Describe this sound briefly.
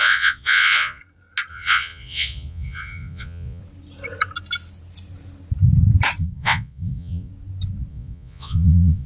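Scattered light clicks and knocks of the fan motor and its wiring being handled.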